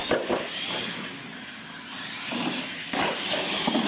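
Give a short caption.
Radio-controlled monster trucks racing on a concrete floor: a high motor and gear whine that rises and falls with the throttle, over tyre noise and scattered knocks and clatter as the trucks bounce over the ramps.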